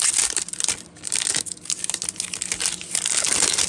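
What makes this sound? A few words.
foil wrapper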